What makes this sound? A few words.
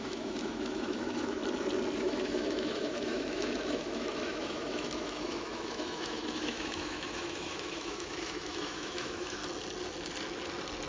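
model train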